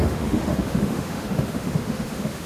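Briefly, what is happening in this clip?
A low roll of thunder over steady rain.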